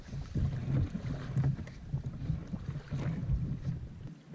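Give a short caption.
Loaded canoe's hull scraping and grinding over wet granite as it is hauled up out of the water, with knocks and a steady low rumble.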